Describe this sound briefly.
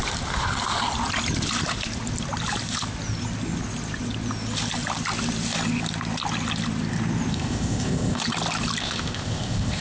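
Shallow muddy water splashing and trickling as hands grope through it and feet wade, in a string of small sharp splashes.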